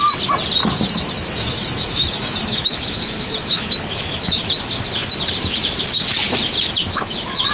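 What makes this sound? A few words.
chicks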